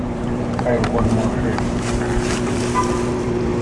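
Outdoor ambience: a steady, engine-like low hum with faint distant voices and some wind on the microphone.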